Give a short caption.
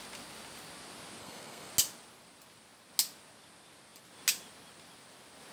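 Dry sticks being broken up for firewood.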